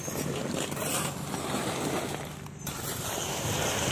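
Gritty crunching and scraping on broken concrete rubble, with scattered clicks and clinks.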